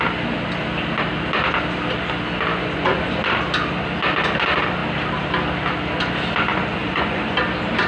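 A spatula scraping and clacking against a stainless steel pan as pork hock pieces are stirred in sauce, with irregular sharp clicks about once or twice a second. A low steady hum runs underneath.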